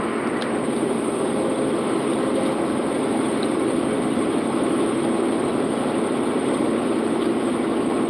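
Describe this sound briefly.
Steady engine and road noise inside a truck's cab cruising at highway speed.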